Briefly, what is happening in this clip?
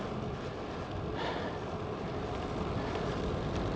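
Steady rush of wind on the microphone of a bicycle coasting downhill.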